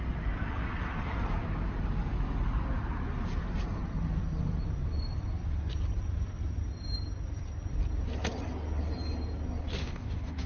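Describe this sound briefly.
Steady low rumble of a motor vehicle.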